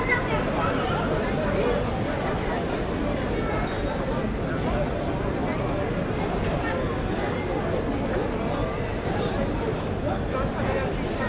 murmur of many voices, from restaurants and cafes, heard on Place d'Armes.
(Olympus LS5, Primo EM172)
Luxemburg City, Luxembourg, 4 July 2014, 21:35